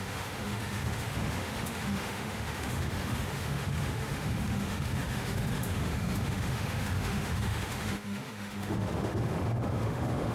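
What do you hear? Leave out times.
Thunderstorm: a steady hiss of rain with low, rolling thunder rising and falling in loudness.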